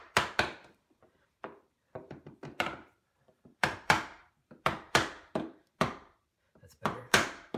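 Hammer striking a hardwood block held against a curved vinyl glazing stop, driving the stop into a half-round window frame. The sharp wooden knocks come in quick runs of several blows with short pauses, and some blows are lighter taps.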